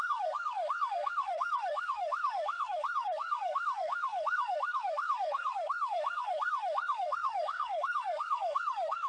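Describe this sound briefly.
Police car siren in a fast yelp pattern.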